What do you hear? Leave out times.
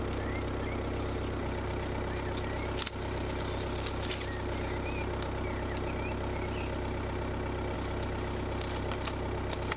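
Car engine idling steadily, with scattered short clicks over it.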